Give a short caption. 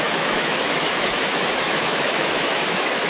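Steady hiss of rain falling on the lake surface.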